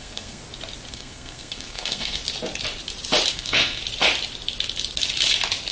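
Plastic-foil wrapper of a Bowman baseball card pack crinkling and crackling as it is handled and worked open, starting about one and a half seconds in, with a few sharp crackles near the middle.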